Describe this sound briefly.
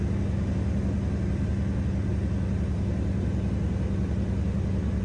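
Floatplane's piston engine and propeller droning loud and steady, heard from inside the cabin during the descent on approach to a water landing.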